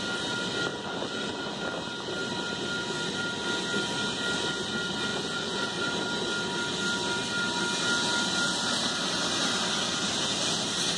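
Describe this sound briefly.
Long freight train of covered hopper cars rolling past, a steady rumble and clatter of wheels on the rails.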